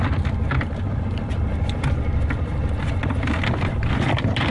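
Steady low rumble on a small boat, with a few light knocks and clicks as shrimp and the cast net are handled on the deck.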